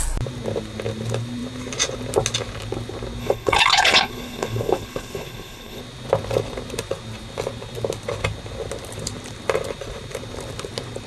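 Hands handling felt, velcro and steel dressmaker's pins on a tabletop: scattered faint clicks of pins being set down, and one short loud rasping rustle about four seconds in, over a steady low hum.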